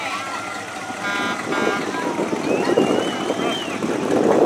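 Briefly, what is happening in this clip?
Street parade ambience.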